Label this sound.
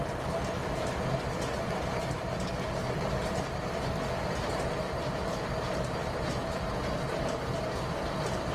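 lathe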